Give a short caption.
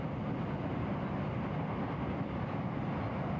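Steady rumble and hiss of a moving train heard from inside the carriage.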